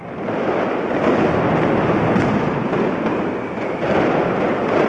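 Firecrackers crackling in a rapid, unbroken stream, starting suddenly just after the start.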